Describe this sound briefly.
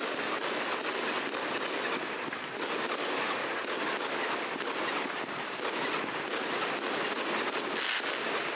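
Aerial fireworks bursting in rapid succession: a dense, unbroken crackle of bangs.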